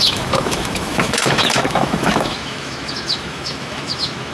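Small birds chirping in short high calls, with a burst of loud clattering knocks about a second in.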